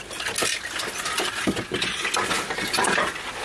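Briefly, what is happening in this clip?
Scattered knocks and clatters of split firewood being carried in and set down on a dirt floor.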